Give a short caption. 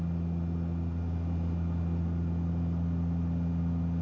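Seaplane's turboprop engine and propeller running steadily in cruise, heard inside the cabin.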